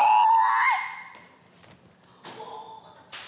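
A child's loud, high-pitched yell, held for under a second, as he throws a paper ninja star, followed by a few softer giggles and breaths.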